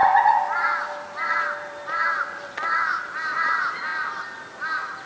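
A bird calling over and over: a dozen or so short arched calls, loudest at the start and fading toward the end.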